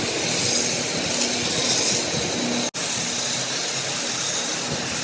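Toy battery-powered trains running on plastic track: small electric motors whirring steadily with rapid clicking and rattling of the wheels over the track joints. The sound cuts out for an instant about two and a half seconds in.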